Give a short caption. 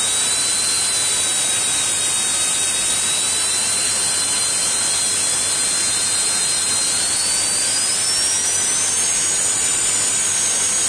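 Diamond DA42's twin diesel engines running at takeoff power during the takeoff roll, heard as a steady rushing hiss.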